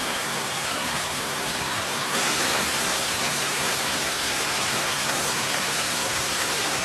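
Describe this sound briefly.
Spring water gushing from a pipe and splashing down over rocks.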